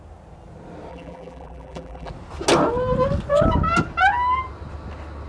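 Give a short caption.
Ford 4.6L V8 idling steadily with a low hum.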